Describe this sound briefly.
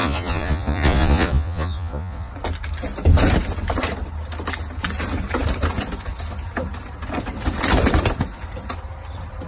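Young pigeons, about three weeks old, cooing softly, with a few louder rustling bursts as they shuffle about and over a steady low hum.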